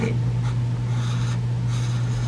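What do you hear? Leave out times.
Alcohol marker nib strokes scratching over paper, one short stroke after another while coloring.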